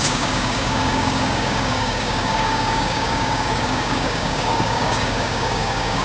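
Steady background hum and hiss, with a faint thin high tone running through it from about a second in.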